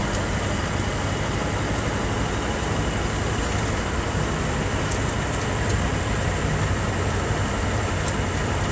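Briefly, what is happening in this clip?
Scania R620's 16-litre V8 diesel engine running steadily under load on a climb, heard from inside the cab over a constant low hum and road noise.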